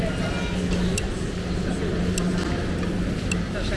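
Busy airport terminal concourse ambience: a steady low hum under indistinct voices of passing travellers, with a few sharp clicks scattered through.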